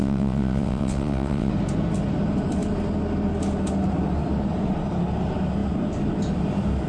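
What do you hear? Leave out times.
Cabin sound of a Mercedes-Benz Citaro G articulated bus with Voith automatic gearbox under way.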